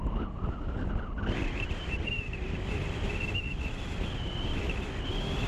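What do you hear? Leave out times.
Car driving, heard from a camera on its roof: wind rushing over the microphone and road noise.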